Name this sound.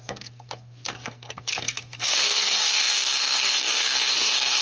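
power ratchet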